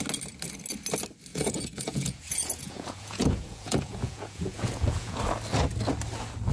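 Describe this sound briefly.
Handling noises: jangling, clicks and light knocks.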